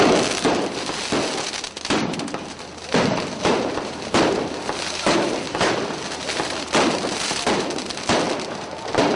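Street-riot bangs and cracks: about a dozen sharp explosive bangs and smashes at irregular intervals, each trailing off in an echo, with a short lull about two seconds in.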